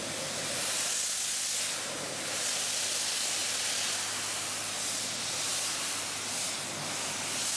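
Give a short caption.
Self-serve car-wash pressure wand spraying water onto a pickup truck's bumper and hood: a steady, loud hiss of spray with a low, steady hum underneath.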